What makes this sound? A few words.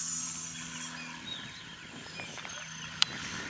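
airplane engine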